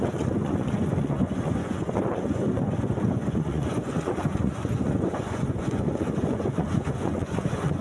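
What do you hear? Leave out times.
Wind buffeting the microphone: a loud, steady rumble with no distinct tone.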